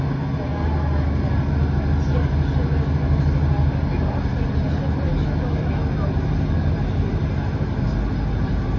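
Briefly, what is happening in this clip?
Passenger train heard from inside the carriage.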